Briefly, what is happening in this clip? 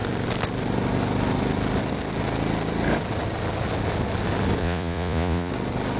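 KTM 950 Adventure S's V-twin engine running under way, its pitch rising and falling as the rider accelerates and eases off.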